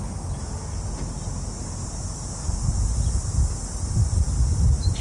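Steady high-pitched chorus of summer insects, with wind buffeting the microphone from about halfway through and a few short bird chirps near the end.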